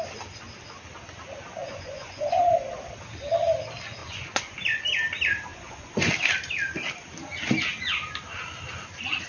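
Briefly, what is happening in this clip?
Birds chirping in short high calls.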